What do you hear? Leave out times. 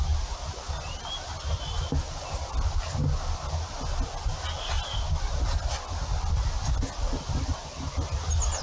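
A few short, high bird chirps, one rising in pitch, over a low, uneven rumble of wind on the microphone.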